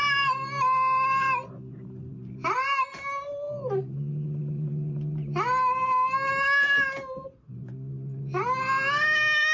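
Orange tabby cat yowling at another cat in four long, drawn-out wails, with a low steady growl in the pauses between them: a hostile warning.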